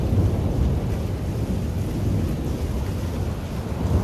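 A deep, steady rumble like distant thunder, sitting mostly in the bass, with wind noise on the microphone.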